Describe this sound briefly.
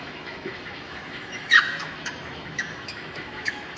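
Short animal calls.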